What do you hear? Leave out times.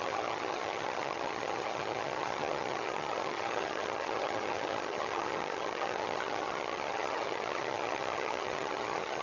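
Shallow river flowing steadily over gravel and around stones, a continuous babble of running water.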